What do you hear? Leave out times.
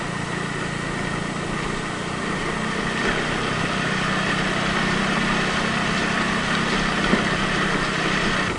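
Small scooter engine running steadily under the ride, with an even hiss of road and wind noise from riding on a wet road.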